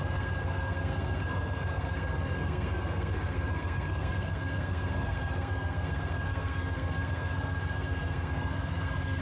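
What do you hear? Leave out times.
Amtrak diesel locomotive running with a steady low rumble while stopped or creeping toward a grade crossing. Over it, the crossing's warning bell rings with a steady high tone.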